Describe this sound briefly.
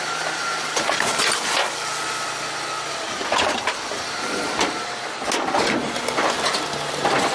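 DaDee Scorpion full-eject automated side loader's hydraulics whining as the packer panel cycles through the hopper, the pitch rising and falling. Loud clunks and clatter of metal and trash come several times.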